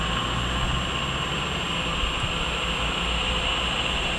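Wind on the microphone: a steady low rumble with a hiss above it.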